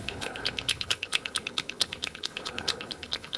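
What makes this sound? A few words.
clicks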